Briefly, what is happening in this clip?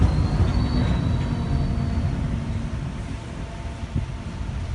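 MaK G 1206 diesel-hydraulic shunting locomotive moving a train of tank wagons.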